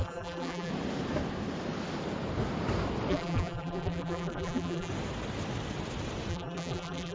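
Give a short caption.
Ocean surf breaking and washing over black lava rocks, with wind buffeting the microphone.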